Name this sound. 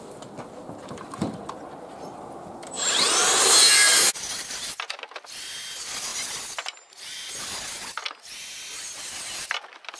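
handsaw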